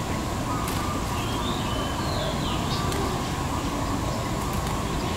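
Steady outdoor background hiss with faint bird chirps, then near the end a few quick sharp wing flaps as a dove takes off from the branch.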